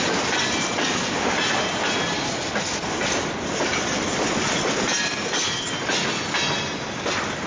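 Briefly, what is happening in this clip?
Empty covered hopper cars of a grain train rolling past close by. The steel wheels click over the rail joints under a steady rumble.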